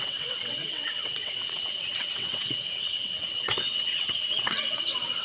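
Evening insect chorus in woodland: a steady high, pulsing trill at two pitches, with a few short chirps. Two sharp knocks come about two-thirds of the way in.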